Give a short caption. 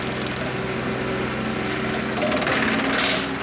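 John Deere 250 skid steer working an Ambusher brush cutter into thick brush.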